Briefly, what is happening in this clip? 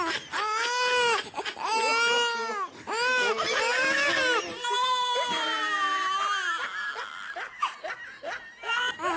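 Loud, repeated high-pitched crying wails, each rising and falling, with short breaks between.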